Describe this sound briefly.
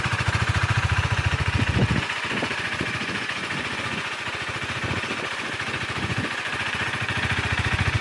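KTM 390 Duke's single-cylinder engine idling steadily, growing louder and quieter by turns.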